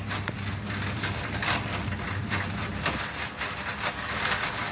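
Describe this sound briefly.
Shopping cart with a broken wheel rattling and clattering as it is pushed along, with many irregular clicks over a steady low hum.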